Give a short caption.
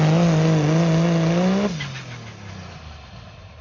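Diesel pickup engine at full throttle, dragging a pulling sled down the track.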